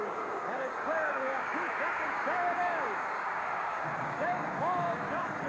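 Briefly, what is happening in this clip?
Hockey arena crowd cheering and shouting, many voices overlapping at a steady loud level.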